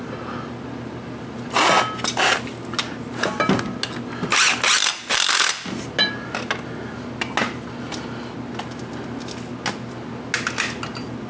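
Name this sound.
hand tools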